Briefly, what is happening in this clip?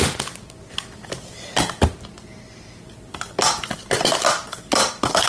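Speed Stacks SuperStax weighted plastic sport-stacking cups clattering on a stacking mat as they are stacked up and down at speed.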